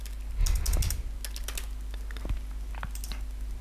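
Computer keyboard typing: a quick run of keystrokes about half a second in, then a few scattered clicks.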